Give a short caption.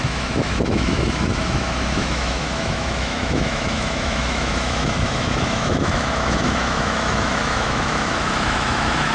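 Indistinct voices of people nearby over a steady low outdoor rumble.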